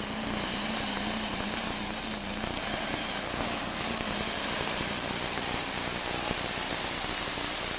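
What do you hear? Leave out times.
Super Stock pulling tractor's turbocharged diesel engine at full throttle hauling a weight-transfer sled.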